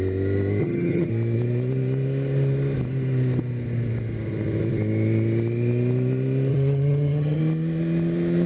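Kawasaki Ninja ZX6R's inline-four engine pulling under acceleration, its pitch climbing steadily. About two and a half seconds in it breaks off briefly and resumes a little lower, an upshift, then climbs again.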